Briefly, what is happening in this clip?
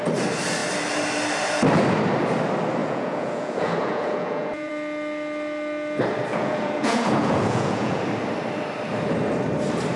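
Hydraulic landing gear test rig running as an A350 main landing gear is swung down.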